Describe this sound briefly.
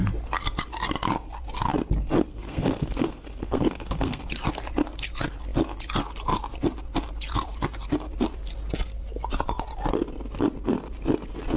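Hard ice cubes being bitten and chewed close to the microphone: a dense, continuous run of sharp cracks and crunches.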